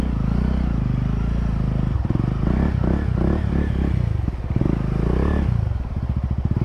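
Motorcycle engine running at a steady idle close by, with irregular clattering and scraping noises through the middle.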